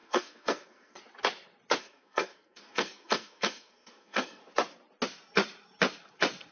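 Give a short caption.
Hammer striking weathered wooden planks: a few scattered taps.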